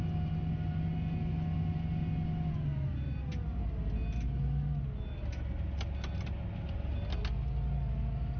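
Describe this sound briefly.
John Deere tractor engine heard from inside the cab, pulling a seed drill.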